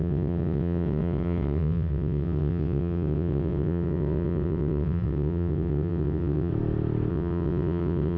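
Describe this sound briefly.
Yamaha XSR 155's single-cylinder four-stroke engine running through a replica Akrapovic exhaust, heard from the moving motorcycle.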